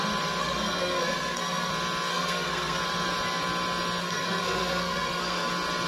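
Steady hum with several constant tones over a low even hiss.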